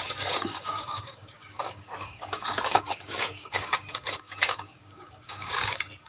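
Metal tongs clinking and scraping against a wire grill rack as a charcoal-grilled whole fish is lifted and handled: an irregular clatter of sharp metal clicks, easing off briefly a little past the middle.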